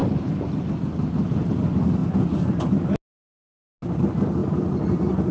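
Indian Challenger race bagger's V-twin engine running at a steady idle on its paddock stand, warming up before a qualifying session. The sound cuts out completely for about a second midway.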